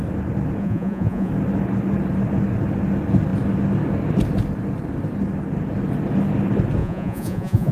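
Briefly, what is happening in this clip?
Steady road and engine noise heard inside a car's cabin while it cruises along a road, with a steady low hum under it.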